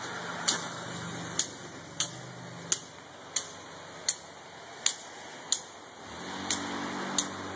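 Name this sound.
hand slaps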